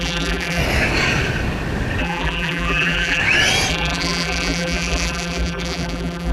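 Traxxas Slash 4WD RC truck's electric motor whining as it drives toward and past close by. Its pitch rises as it approaches and drops as it goes away, and it is loudest about three and a half seconds in.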